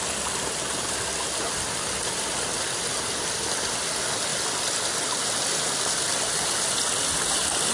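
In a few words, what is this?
stream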